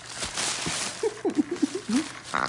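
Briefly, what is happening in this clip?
A small dog tearing and rooting through Christmas wrapping paper: papery rustling and crinkling with many short crackles.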